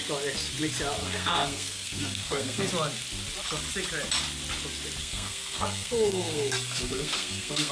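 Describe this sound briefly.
Slices of pork belly sizzling on a hot Korean barbecue grill pan, a steady frying hiss, with people talking over it.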